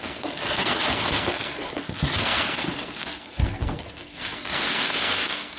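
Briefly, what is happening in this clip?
Thin clear plastic bag crinkling and rustling in irregular bursts as it is pulled off a machine.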